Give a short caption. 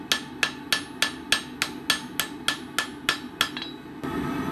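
Hand hammer striking a red-hot rebar knife blade on a steel anvil, forging it to shape.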